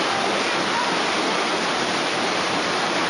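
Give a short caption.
Steady rushing churn of the steamboat Natchez's sternwheel beating the river and its engine room running.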